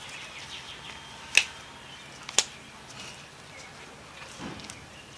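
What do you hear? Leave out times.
Sharp metal clicks from an FLP adjustable kickstand for a Honda Ruckus as its ball-bearing leg mechanism is worked by hand.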